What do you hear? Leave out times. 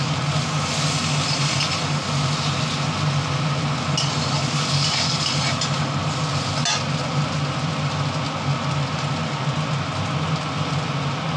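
Pointed gourd (parwal) frying in a steel kadhai with a steady sizzle, stirred with a metal spatula that gives several sharp scrapes and clinks against the pan. A low steady hum runs underneath.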